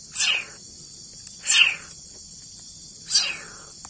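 Leopard cat kitten making three short hissing sounds about a second and a half apart, each falling in pitch, over a steady high chirring of insects.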